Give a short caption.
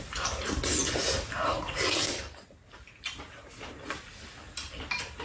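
Close-up eating sounds: chewing and smacking mouth noises from two people, with chopsticks and spoons clicking against bowls and a pan.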